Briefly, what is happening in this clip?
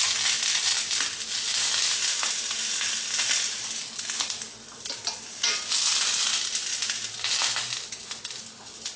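Food sizzling as it fries in a skillet.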